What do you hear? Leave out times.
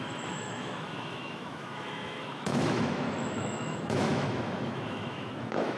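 Fireworks display: aerial shells bursting as sharp booms, each trailing off in an echoing rumble.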